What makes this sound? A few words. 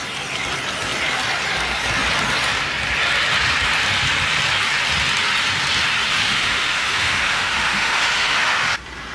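model train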